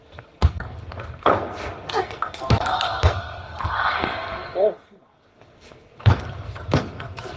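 Table tennis rally: the celluloid-type plastic ball cracking off rubber-faced rackets and bouncing on the table in a string of sharp clicks, with voices calling out, then a short pause and the next serve and return, two clicks near the end.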